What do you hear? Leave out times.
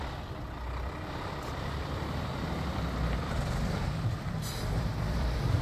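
A 2018 Scania P410 8x4 tipper's six-cylinder diesel engine running while the truck drives slowly around. The engine note rises and falls as it pulls away and slows. A few short air-brake hisses cut in.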